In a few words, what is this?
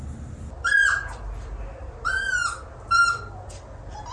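puppy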